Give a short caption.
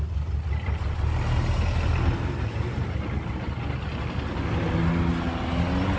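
Heavy diesel machinery running with a steady, pulsing low rumble.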